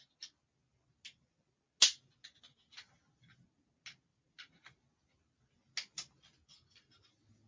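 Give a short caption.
Sharp clicks and taps of small easel parts being handled and fitted by hand.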